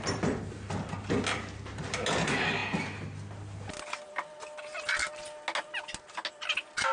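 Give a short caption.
Long-handled garden tools (shovels, a snow shovel and rakes) knocking and clattering as they are set one after another onto wooden wall brackets: a long run of irregular knocks and clicks.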